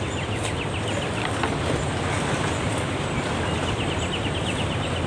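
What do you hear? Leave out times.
Steady outdoor background noise with small birds chirping and giving short rattling trills now and then. Later on, a few sharp snaps and rustles of twigs as branches are handled.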